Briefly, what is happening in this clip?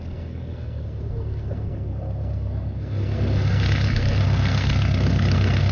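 Miles Magister's de Havilland Gipsy Major four-cylinder engine and propeller running.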